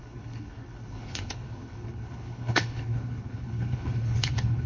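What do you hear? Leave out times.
Spring-loaded desoldering pump (solder sucker) being cocked and fired: about half a dozen sharp clicks, some in quick pairs, as solder is sucked off the pins of a shorted FET on a power-supply board.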